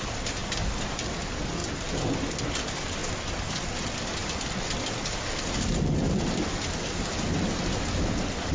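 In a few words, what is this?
rain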